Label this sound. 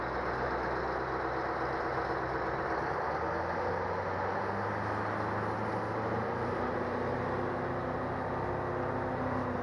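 dump truck engine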